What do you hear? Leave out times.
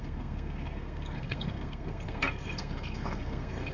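Vintage military Jeep's engine running at low speed on a rough, stony forest track.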